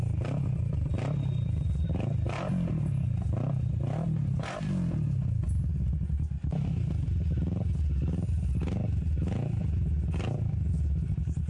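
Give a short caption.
Kawasaki Ninja 650's parallel-twin engine revved in repeated blips through several aftermarket slip-on mufflers in turn, its pitch rising and falling with each blip. Short sharp cracks come now and then.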